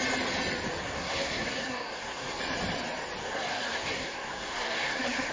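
Intercity passenger coaches rolling past close by at speed: a steady, loud rush and rumble of wheels on the rails.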